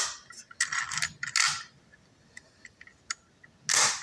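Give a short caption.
FED-3 rangefinder camera being worked by hand: its focal-plane shutter firing and its top-plate controls clicking, in a string of sharp mechanical clicks at irregular intervals.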